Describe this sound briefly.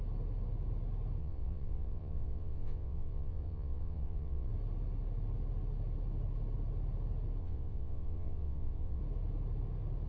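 Bus engine and road rumble heard on board a moving bus, steady and low.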